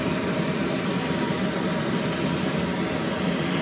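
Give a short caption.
Hand-held gas torch burning steadily as its flame is played over stacked metal bangles, heating them until they glow: a loud, even rushing noise with no breaks.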